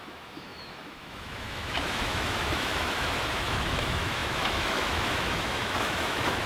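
Lake waves breaking and washing over rocks at the shore: a steady rush of surf that starts about a second in, after a quiet stretch.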